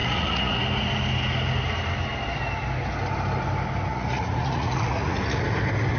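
Engine of a 1992 Freightliner toter-style truck running as it pulls slowly away across a parking lot. It is a steady low diesel drone that eases off a little after a couple of seconds.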